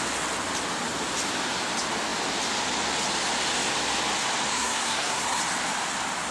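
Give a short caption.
Street traffic.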